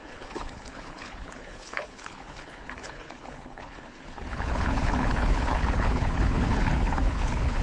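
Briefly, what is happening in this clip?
Cannondale Scalpel Carbon 2 mountain bike ridden over a rough trail: the tyres crunch and the bike rattles, with many scattered clicks and knocks.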